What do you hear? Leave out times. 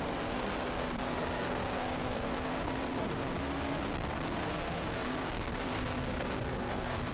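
Loud onboard sound of a motorcycle at speed on a racetrack: heavy wind rushing over the microphone nearly buries the engine.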